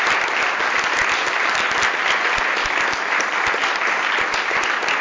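Many legislators applauding together: steady, dense hand-clapping with many sharp individual claps.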